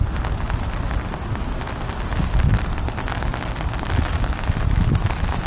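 Steady rain with close drops pattering, and wind buffeting the microphone in gusts that swell about two and a half seconds in and again near the end.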